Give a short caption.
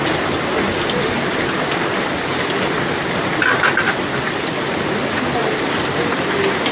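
Steady rain falling.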